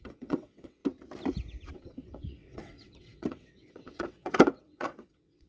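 Wooden beehive frames knocking and clicking against each other and the box as a new foundation frame is slotted into a honey super and the frames are shifted along. The clicks come irregularly, the loudest about three-quarters of the way through.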